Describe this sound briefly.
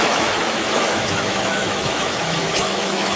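Running water and splashing in a plastic tub as a dog's coat is rinsed and scrubbed by hand; a steady rushing that shifts in level a few times.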